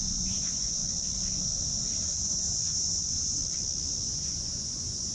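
A chorus of insects droning steadily at a high pitch, over a low rumble.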